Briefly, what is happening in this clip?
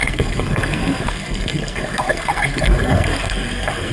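Muffled underwater noise heard through a GoPro's waterproof housing.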